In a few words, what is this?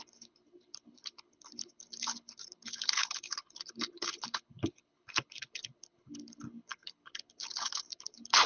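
card packaging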